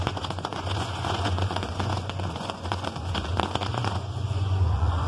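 Fireworks on a castillo, a Mexican pyrotechnic lattice tower, crackling and fizzing as its top section burns: a dense stream of sharp pops and sizzle. The crackle thins out about three and a half seconds in, and a low rumble rises near the end.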